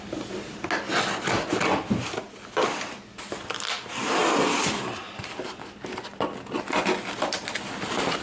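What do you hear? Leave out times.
A cardboard shipping box being opened by hand: packing tape peeled and torn, cardboard flaps scraped and handled.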